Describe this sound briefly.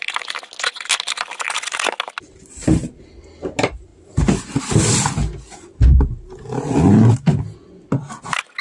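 Parcel packaging being opened and handled: tearing and crinkling of packing material with irregular rustling and clicks, and a few dull knocks as the boxes are moved.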